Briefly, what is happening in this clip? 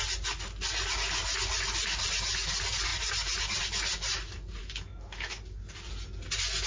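Sandpaper rubbed by hand along a rusty steel wrench to sand off the rust.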